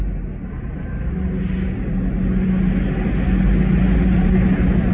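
Car driving, heard from inside the cabin: a steady low rumble of engine and road noise with a steady hum, growing louder over the few seconds.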